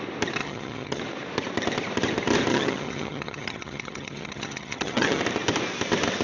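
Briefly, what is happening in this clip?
Aerial fireworks going off in rapid succession: a dense run of bangs and crackling.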